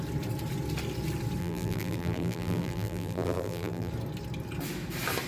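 Tap water running into a stainless steel pot of raw chicken legs, splashing over the meat as it is rinsed, with a short louder rush of water about four and a half seconds in.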